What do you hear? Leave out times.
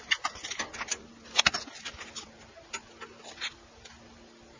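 Irregular sharp clicks and knocks from steel rebar and bar stock being handled and set in place on a steel pipe beam, a few of them louder, over a faint steady hum.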